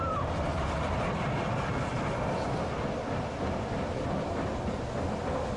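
Roller coaster train running along its track: a steady, loud rolling noise of wheels on the rails.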